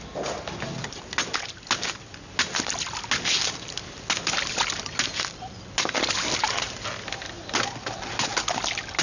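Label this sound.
hard objects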